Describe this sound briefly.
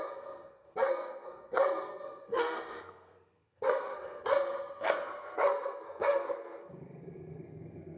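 Labrador retriever barking in loud, sharp barks, about ten in all with a short pause after the first four. Between the last barks comes a low, steady growl.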